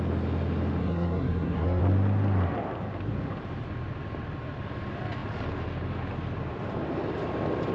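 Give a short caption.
A vehicle engine running steadily.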